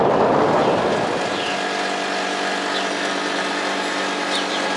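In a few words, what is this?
wind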